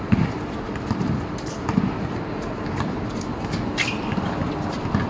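A basketball bouncing on a hard outdoor court several times, the strongest bounces near the start and about two seconds in, with a few sharp squeaks or clicks of shoes near the middle. A faint low steady hum runs underneath.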